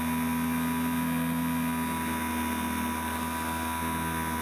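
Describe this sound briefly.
HobbyZone Super Cub RC plane's electric motor and propeller running in flight, heard from a camera mounted on the plane: a steady hum whose pitch steps down and back up several times as the throttle changes, with a thin steady high whine over it.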